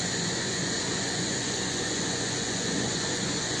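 Steady, faint hiss of room tone with a few thin high tones running through it, and one faint tick near the end; no distinct sound from the work stands out.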